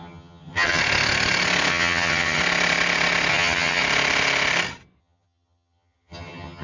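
Cordless impact wrench hammering a Torx bit clamped in a bench vise: a loud, steady, rapid hammering for about four seconds that stops abruptly, followed near the end by quieter handling noise. The bit takes the full hammering without failing.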